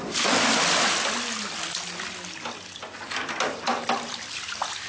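Water gushing from a tap and hose, starting suddenly and loudest in the first second, then running on more quietly. A few sharp knocks in the second half as a metal pot is handled by the tap.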